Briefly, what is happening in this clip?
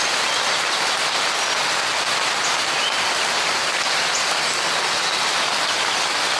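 Steady rain falling, with scattered individual drops ticking.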